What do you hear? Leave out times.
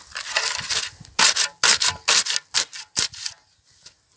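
Steel spade being driven into grassy soil and levered: a run of short scrapes and crunches of the blade through earth and turf.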